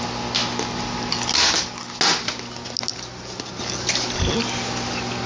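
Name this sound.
knock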